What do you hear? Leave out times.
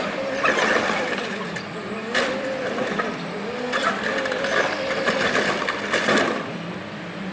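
Forklift engine running as it lifts the wrecked sailing yacht, with a wavering whine. Several short, sharp knocks and cracks come at uneven intervals as the broken hull shifts on the forks.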